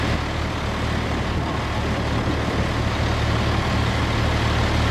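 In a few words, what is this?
fire truck engine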